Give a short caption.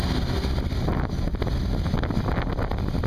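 Wind rushing over the microphone of a camera on a moving motorcycle.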